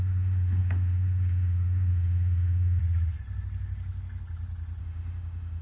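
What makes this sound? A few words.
boat motor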